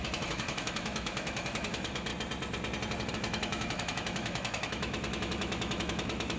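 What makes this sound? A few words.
jackhammer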